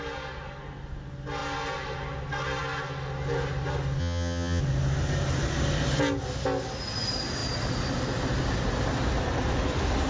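Norfolk Southern freight train's diesel locomotive horn sounding several blasts on approach, followed by the rumble of the locomotives and the clatter of autorack cars passing close by.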